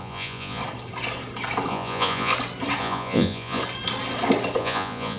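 Mutton pieces being mixed by hand in a curd and lemon-juice marinade in a bowl, with irregular wet squelching.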